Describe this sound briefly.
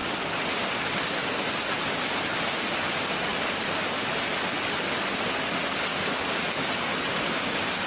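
Small waterfall falling in two strands over rock into a shallow pool: a steady, even rush of splashing water.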